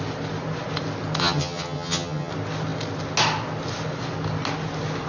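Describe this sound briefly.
Light, scattered clicks and ticks of thread being wound and pulled around small nails on a string-art board, over a faint steady low hum.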